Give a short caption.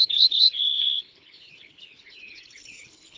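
Several birds singing and calling together, a dense run of short chirps and warbling phrases.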